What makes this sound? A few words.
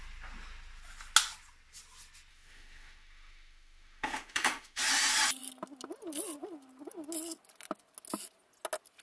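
power driver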